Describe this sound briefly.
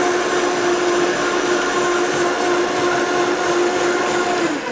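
Countertop blender running steadily, blending a green mixture in its jar.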